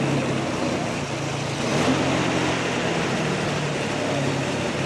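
Car engine running steadily at idle.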